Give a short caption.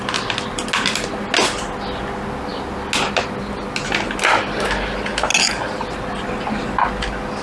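Irregular clicks and taps of USB charging cables and their plugs being handled and plugged into an iPad on a work bench, over a faint steady hum.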